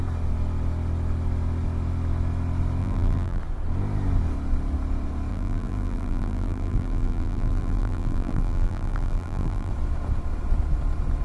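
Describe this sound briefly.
Honda CBF125R's single-cylinder 125 cc engine running under way, with wind rumbling on the microphone.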